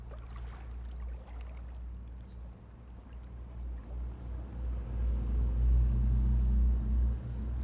尖鹿里, Shimen District - Water sound
Traffic Sound, Water sound
Zoom H4n